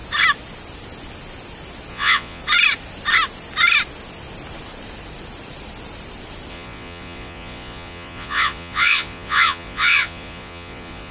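Turquoise-fronted parrot (Amazona aestiva) giving short, loud calls in three groups: two calls, then four, then four more.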